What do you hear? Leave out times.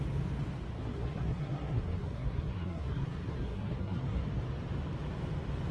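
Inside a pickup truck's cab while driving in strong, gusty wind: a steady low engine drone under a continuous rush of road and wind noise.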